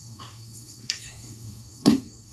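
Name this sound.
coconut husk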